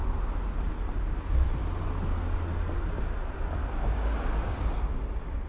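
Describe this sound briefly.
Street traffic: a car drives past.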